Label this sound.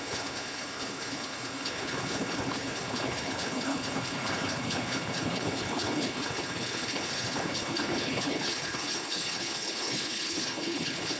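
freight train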